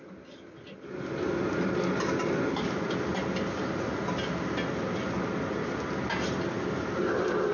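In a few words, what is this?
wok frying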